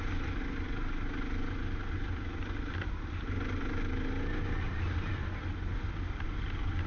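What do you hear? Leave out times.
Off-road trail motorcycle engine running steadily at low speed over a rutted, muddy track, heard up close from the rider's own bike, with a few brief rises in revs.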